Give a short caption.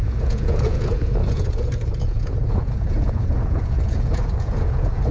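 4WD vehicle driving over a rough dirt track: a loud, continuous low rumble of engine and tyres.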